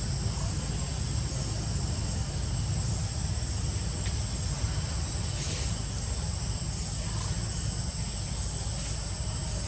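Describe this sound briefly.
Insects buzzing in one steady high-pitched tone over a continuous low rumble, with a few faint clicks.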